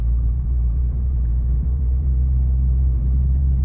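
Inside a heavy truck's cab while cruising: the steady low drone of the diesel engine and the road, unchanging in pitch.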